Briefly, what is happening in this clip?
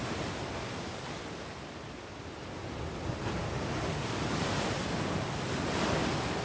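Ocean surf breaking on a rocky shore: waves crash and wash back.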